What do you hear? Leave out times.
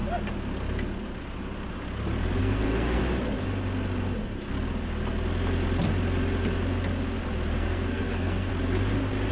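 Backhoe loader's diesel engine running steadily while it works to free a motorhome stuck in mud, with a few short sharp sounds on top.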